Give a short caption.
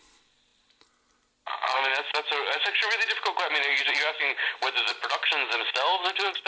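Speech only: a short vocal sound.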